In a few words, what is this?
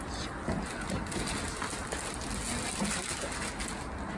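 handling noise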